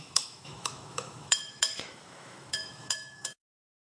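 Chopsticks tapping and clinking against a ceramic bowl while crushing soaked dried scallops: about eight light clicks, several ringing briefly. The sound cuts off abruptly about three and a half seconds in.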